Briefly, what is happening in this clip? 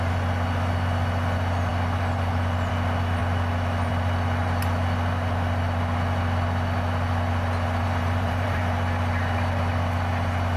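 Diesel locomotive engine running at a steady low idle, a constant deep hum.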